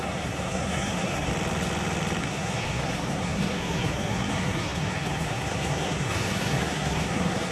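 GreenMech StumpMaster 500 stump grinder running at a steady engine speed, its cutting wheel at the stump.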